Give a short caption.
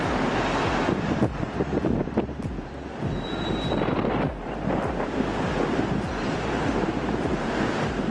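Steady rushing noise from wind buffeting a handycam's built-in microphone on an open rooftop, mixed with the distant hum of city traffic. It dips briefly a few times.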